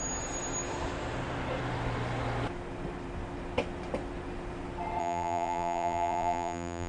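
Shinano Railway 115-series electric train running at a station, a steady rumble that cuts off abruptly about two and a half seconds in. After it, quieter outdoor background with two faint clicks and a short steady two-note tone.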